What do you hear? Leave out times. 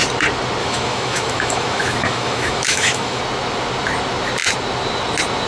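Pencil sketching on paper: about a dozen short, quick scratchy strokes at irregular intervals, with quiet room tone between them.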